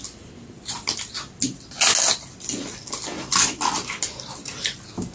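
Close-miked eating sounds: crisp fried papad being broken and crunched, with short crackles, the loudest about two seconds in, between quieter sounds of food being handled and chewed.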